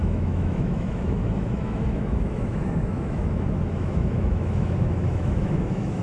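Hot-air balloon propane burner firing continuously, a loud, steady rush of flame.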